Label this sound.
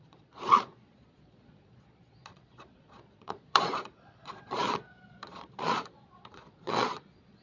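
file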